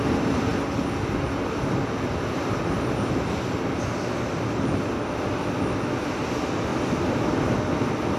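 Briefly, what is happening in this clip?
Heavy diesel earthmoving machinery working, a loud, steady engine drone without a break.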